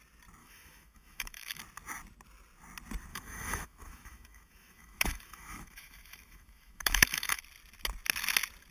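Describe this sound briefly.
Ice axe picks and crampon points striking and scraping into waterfall ice during a climb: sharp, irregular impacts, some in quick clusters, over rustling of gear and clothing.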